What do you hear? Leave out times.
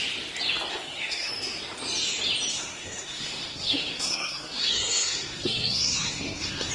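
Small birds chirping and twittering without a break, a dense run of short, quick calls that slide downward in pitch.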